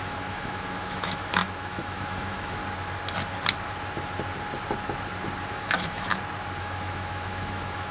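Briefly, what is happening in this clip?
Electric desk fan running with a steady hum and a thin whine, with scattered light clicks and knocks as a plastic bottle of paint thinner and a paintbrush are handled and the brush dabs at a circuit board.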